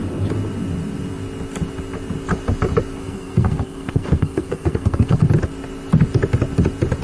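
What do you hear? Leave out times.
Computer keyboard typing in irregular bursts of keystrokes over a steady low hum.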